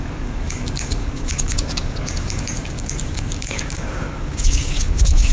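Small metal scissors opening and closing close to the microphone: a string of crisp, irregular snips and clicks, some with a brief high metallic ring. A soft rustle comes about four and a half seconds in.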